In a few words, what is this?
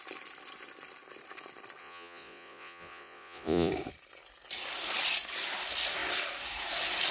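running water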